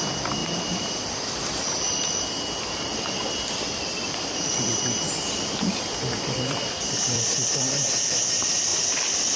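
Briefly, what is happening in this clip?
Tropical rainforest insect chorus.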